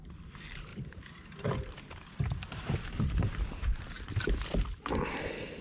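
Handling noises as a small bass is landed by hand onto a bass boat's deck: a sharp knock about a second in, then a run of irregular knocks and taps, and a brief splashy hiss near the end as the fish comes out of the water.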